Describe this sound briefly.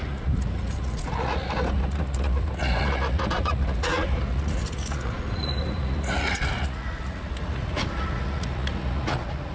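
Clicks and jangling rattles from a car door and its fittings being worked by hand, in several bursts.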